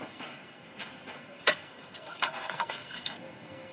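Metal slotted spoon clinking and scraping against a metal pan and steel plate as boiled eggs are lifted out of the water. Several sharp clinks, the loudest about one and a half seconds in, followed by a quick cluster of lighter clinks with a short metallic ring.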